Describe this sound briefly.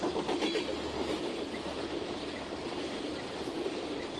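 Crude-oil tank cars of a freight train rolling past close by: a loud, steady noise of steel wheels running on the rails, with fast, continuous clicking.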